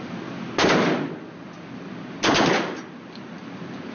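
Heckler & Koch UMP45 submachine gun in .45 ACP firing on full auto: two short bursts about a second and a half apart, each echoing off the walls of an indoor range.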